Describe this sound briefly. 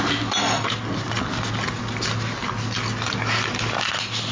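Close-miked eating: wet mouth smacks and clicks, many short ones in a row, as spoonfuls of sea urchin roe are eaten.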